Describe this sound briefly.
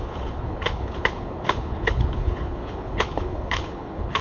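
Flat wooden paddle striking the butt ends of water reed thatch to dress and blend it.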